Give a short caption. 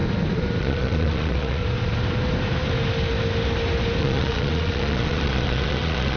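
Sportbike engine running hard at high revs, heard from onboard over heavy wind rush.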